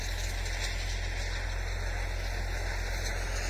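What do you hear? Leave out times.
A chaff cutter and the engine driving it running steadily, a loud constant machine noise with a deep hum underneath.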